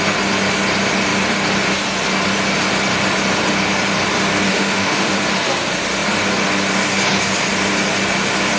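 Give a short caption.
HWC M200 grass chopper running steadily on its small engine, shredding cassava stalks and leaves fed into its hopper.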